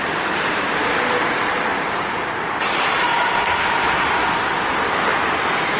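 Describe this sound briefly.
Ice-rink practice sounds: hockey skates scraping and carving on the ice, with a few sharp stick-and-puck clacks.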